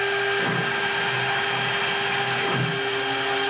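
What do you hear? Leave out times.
Spindle motor of a CNC router running steadily with a high whine.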